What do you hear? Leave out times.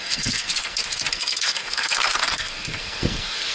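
A hand scraper rasping grease and grime off a truck's frame and engine bay, in irregular runs of quick strokes.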